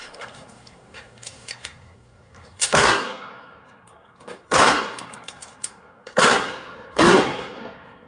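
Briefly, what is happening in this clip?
Handgun shots.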